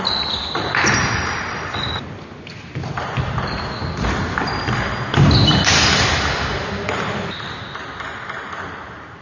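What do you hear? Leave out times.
Table tennis rallies: a plastic ball clicking back and forth off rubber paddles and the table in quick runs, with short shoe squeaks on a wooden gym floor between strokes. The exchanges stop and start again a few times.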